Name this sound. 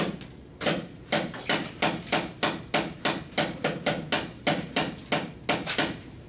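puppet knocker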